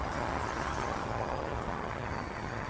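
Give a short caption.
Steady city traffic and urban background noise, an even wash of sound with no single event standing out.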